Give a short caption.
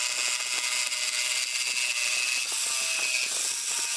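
Electric jigsaw running steadily, its blade cutting a curved line through a thick wooden board.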